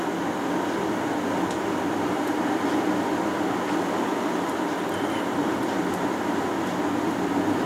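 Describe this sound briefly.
Steady, low background hum of room tone with a few faint, light clicks from small parts being handled.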